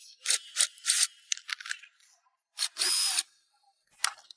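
A ratchet wrench clicking in short bursts as it loosens the bumper fasteners, with a longer run about three seconds in and a single sharp click near the end.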